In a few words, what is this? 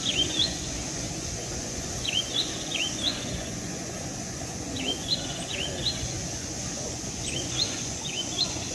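bird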